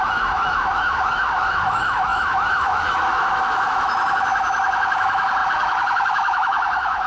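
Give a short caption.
Emergency vehicle sirens on a fast yelp.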